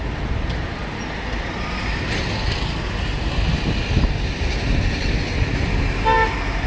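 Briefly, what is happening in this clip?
Street traffic noise from passing vehicles.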